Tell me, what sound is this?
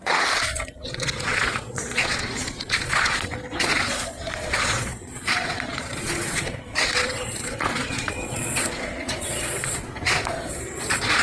Sound effects > Human sounds and actions
The sound of walking in the garden, recorded from a mobile phone
Footsteps, Steps, Walking